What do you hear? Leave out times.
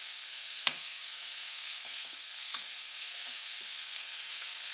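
Matchstick-cut carrots sizzling in oil and sugar in a hot wok, stirred and scraped with a wooden spatula: a steady frying hiss as the carrots begin to caramelize.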